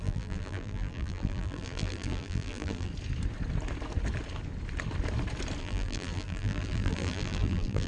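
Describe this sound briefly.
Mountain bike riding down a dirt singletrack: tyre noise on the trail with frequent sharp knocks and rattles from the bike over bumps, and wind rumbling on the microphone.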